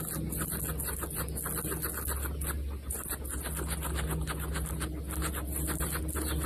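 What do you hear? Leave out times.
Guinea pigs chewing fresh grass close to the microphone: rapid, fine crunching clicks.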